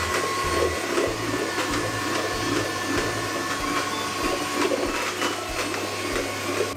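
Electric hand mixer running steadily, a motor whine over a rushing noise. It cuts off about six and a half seconds in.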